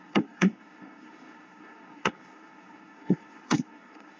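Computer keyboard keystrokes: five separate, sharp clicks at uneven intervals.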